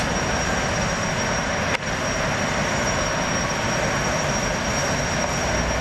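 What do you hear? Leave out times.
Jetfoil gas turbines running steadily: a loud, even rushing noise with a constant high-pitched whistle on top.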